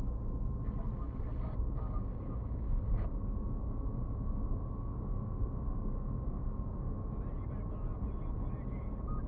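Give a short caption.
Road and engine noise inside a moving car's cabin.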